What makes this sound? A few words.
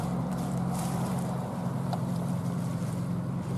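boat engine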